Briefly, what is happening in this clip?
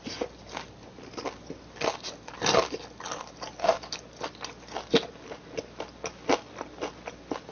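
Close-miked biting and chewing of cheese-seasoned fried chicken drumsticks (BHC Bburinkle).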